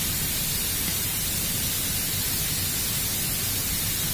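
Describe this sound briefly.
Steady, even hiss with no distinct tool clicks or knocks.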